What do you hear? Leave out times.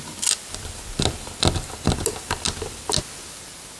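Soft, irregular clicks and taps of tweezers and fingertips handling the small plastic and metal parts of a 1/12 scale Tamiya Ducati 916 model kit.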